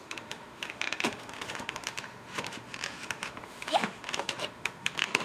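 Small plastic toy pieces clicking and rattling against a plastic storage tray as hands rummage through it, with irregular sharp clicks and crinkles.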